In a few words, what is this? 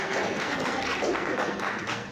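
applause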